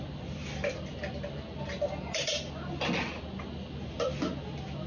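A few sharp clicks and knocks of a steel mixer-grinder jar being handled and set on its base, the loudest a pair about two seconds in. The grinder motor is not running.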